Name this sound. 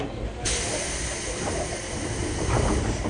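train air hiss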